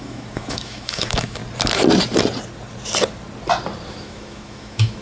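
Handling noise as the camera is set up: a cluster of short rustling knocks and scrapes over the first three seconds or so, then a few faint single clicks, over a faint low hum.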